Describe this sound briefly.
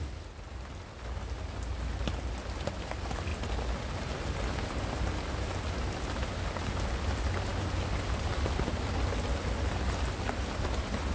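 Steady rain falling on garden foliage, with scattered close drops ticking.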